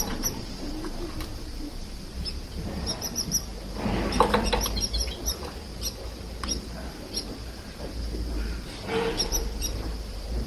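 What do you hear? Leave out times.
Canary chicks in the nest peeping faintly in quick runs of short, high chirps, begging as the hen feeds them.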